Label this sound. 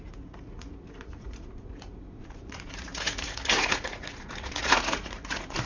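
card pack wrapper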